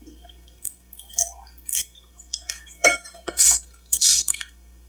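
A person eating chicken from a bowl of chicken soup by hand: a scattering of short, wet mouth smacks and clicks, about eight in all, a few tenths of a second to half a second apart.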